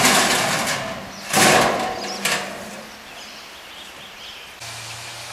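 Curved steel quonset arch panels rattling and clattering as they are handled, with the loudest clang about one and a half seconds in that rings briefly, then a smaller knock.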